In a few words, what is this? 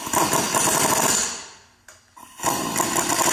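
impact wrench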